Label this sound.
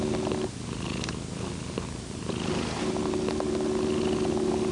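cat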